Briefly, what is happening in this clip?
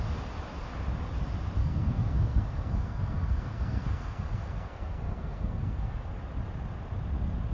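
Low rumble of an Emirates Boeing 777-300ER's GE90-115B turbofans as it climbs away after take-off, with wind noise on the microphone.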